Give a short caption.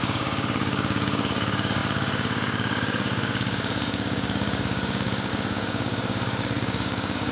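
Small engine running steadily at an even speed throughout.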